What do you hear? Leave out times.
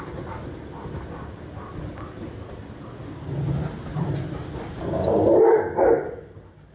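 Two dogs play-fighting and vocalising.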